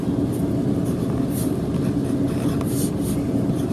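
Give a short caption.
Paper Mate pen writing numbers on a sheet of paper: a run of short, faint scratching strokes over a low steady hum.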